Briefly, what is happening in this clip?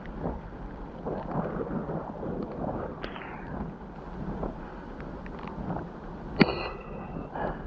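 Bicycle rolling along a leaf-covered dirt trail: tyres crunching over leaves and dirt, the bike rattling and knocking over the rough ground, with wind on the microphone.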